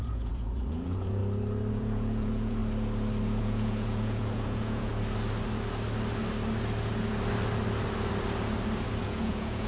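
A boat's outboard motor throttling up about a second in, then running at a steady cruising speed, with water and wind hiss around it.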